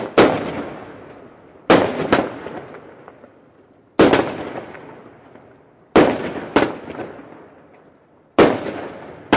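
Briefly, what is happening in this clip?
Fireworks going off shot after shot.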